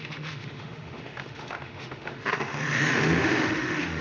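Car engine and street traffic: a low steady engine rumble with a few faint clicks, then louder, busier traffic noise from about two and a half seconds in.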